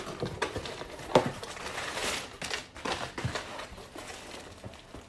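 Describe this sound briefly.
Packaging and a cardboard box being handled as items are taken out.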